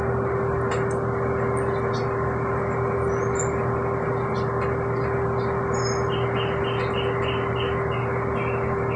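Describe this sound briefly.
A steady mechanical hum with a constant low tone runs underneath, while small birds chirp faintly now and then.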